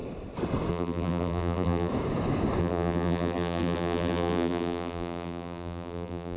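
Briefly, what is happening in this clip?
Ocean surf with wind buffeting the microphone.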